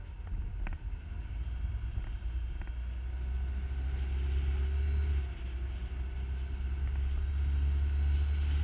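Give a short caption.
Car driving along a street: a steady low engine and road rumble.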